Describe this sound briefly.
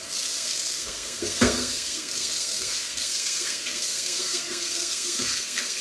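Water running from a kitchen tap into a stainless-steel sink while dishes are washed by hand.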